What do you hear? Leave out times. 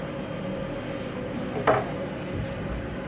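Grooming scissors snipping in short faint clicks over a steady electric hum, with a few soft knocks.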